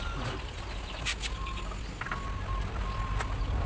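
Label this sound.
chicken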